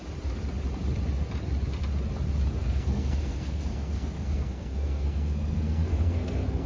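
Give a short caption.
Safari jeep driving on a forest track: steady engine and road rumble.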